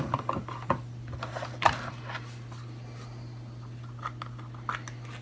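Light clicks and taps of makeup tools and containers being handled, a quick cluster in the first two seconds and a few more near the end, over a steady low hum.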